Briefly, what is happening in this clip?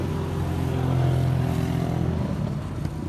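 Roller ice cream machine running, its motor humming steadily as it turns the frozen drum.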